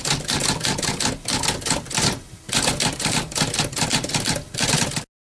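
Typewriter keys striking in a quick, uneven run of clacks, with a brief pause about halfway and one sharper strike after it; the typing stops suddenly a little past five seconds.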